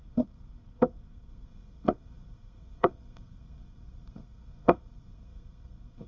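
Solid geometric blocks knocking as they are set down on a hard surface: a series of separate sharp knocks about a second apart, irregularly spaced, some fainter than others.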